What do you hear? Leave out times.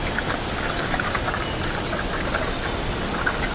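A bear feeding with its head down in dry grass, crunching and rustling.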